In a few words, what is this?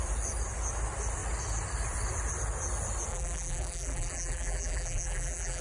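insects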